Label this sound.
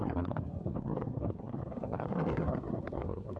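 wind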